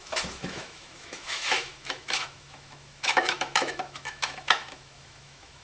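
Metal tools clinking and knocking against metal engine parts in three short clusters of sharp clicks, with a faint steady hum underneath.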